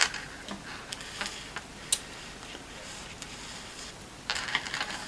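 Angled ratchet screwdriver clicking while a needle-plate screw on an industrial sewing machine is tightened: a few scattered single clicks, then a quick run of clicks about four and a half seconds in.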